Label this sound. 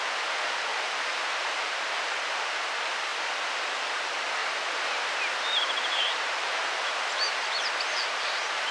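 blue rock thrush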